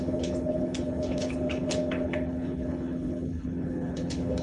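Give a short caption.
Steady low electrical hum in a room.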